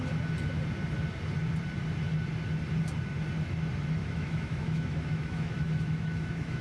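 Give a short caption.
Steady cabin noise inside a Boeing 737-800 on the ground before takeoff: a constant low hum with a thin steady whine above it and an even rush of air.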